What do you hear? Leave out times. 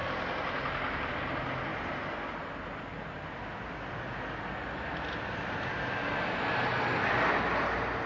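Road traffic: car engines and tyres passing and idling.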